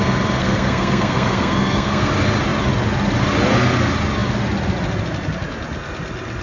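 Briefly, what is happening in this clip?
1996 Mitsubishi Pajero's 3.5-litre DOHC 24-valve V6 petrol engine running.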